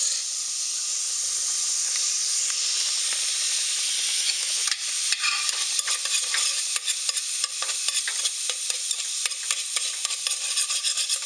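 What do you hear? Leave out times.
Minced garlic sizzling in melted margarine in the nonstick inner pot of a Mondial Pratic Cook electric pressure cooker, a steady crackle of many small pops.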